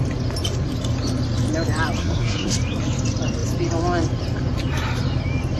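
Outdoor ambience: a steady low rumble with a few faint, short bird chirps and faint, indistinct voices.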